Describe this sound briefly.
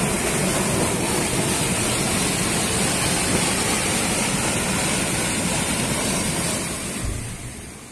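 Waterfall water rushing over rocks, loud and close.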